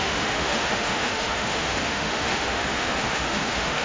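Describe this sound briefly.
Loud, steady rain, with water pouring off the edge of a porch roof.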